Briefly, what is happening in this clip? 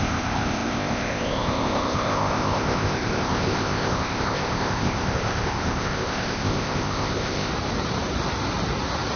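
Waterfall.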